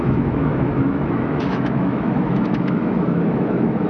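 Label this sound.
rumble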